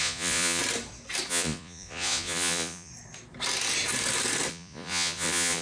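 Rotary telephone dial being turned and whirring back, about five times, each return a short mechanical rasp lasting from under a second to about a second.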